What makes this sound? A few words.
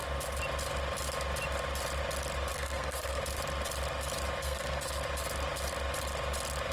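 machine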